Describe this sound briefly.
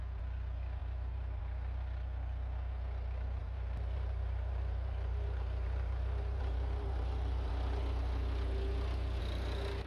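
Tractor engine running steadily while pulling a row hipper to form beds.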